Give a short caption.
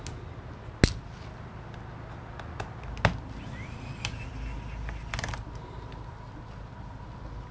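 Scattered small clicks and taps of hand tools and screws on a laptop being taken apart, with a few short rising squeaks.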